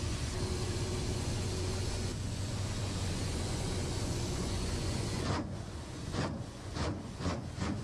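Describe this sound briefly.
Steady rotor and turbine noise inside an attack helicopter's cockpit.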